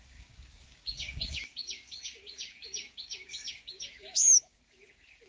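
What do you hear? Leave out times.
Purple sunbird singing.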